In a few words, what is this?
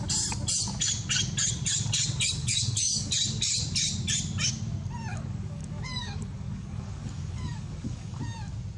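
monkey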